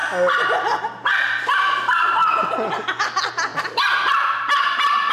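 Small chihuahua-type dog barking over and over in high-pitched yaps and drawn-out whining cries.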